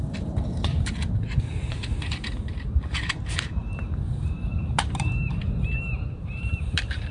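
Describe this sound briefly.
Plastic toy trucks clacking and wood chips crunching under small hands, with a low steady rumble underneath.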